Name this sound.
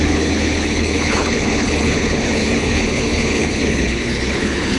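crane engine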